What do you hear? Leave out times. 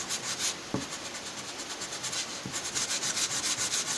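A Koh-i-Noor eraser rubs a pencil line off drawing paper in fast, even back-and-forth strokes, a faint dry scrubbing.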